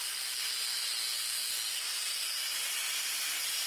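Bosch angle grinder with an abrasive cut-off wheel cutting through 3/8-inch steel flat bar: a steady, high, hissing grind of the disc in the metal.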